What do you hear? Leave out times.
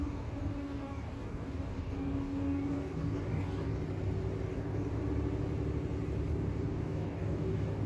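Shuttle bus running, heard from inside the cabin: a steady low engine and road rumble with a faint hum that drifts slightly in pitch.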